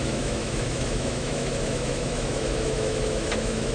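Steady low hum of a car's engine and tyres, heard inside the cabin while driving slowly over fresh asphalt, with one faint tick about three and a half seconds in.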